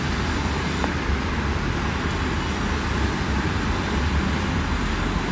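Steady background rumble with a hiss over it, unchanging throughout.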